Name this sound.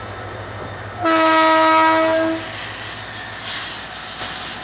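locomotive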